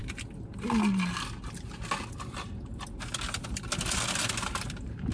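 A short hummed "mm" of enjoyment about a second in, then eating noises: a plastic spoon in a paper cup of mac and cheese, chewing, and a few small clicks and rustles.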